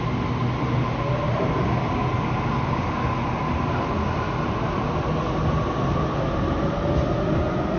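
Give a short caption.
Sydney Trains B set (Waratah Series 2) electric double-deck train departing.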